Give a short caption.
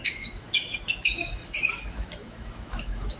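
Basketball shoes squeaking on the court surface in a run of short, high chirps.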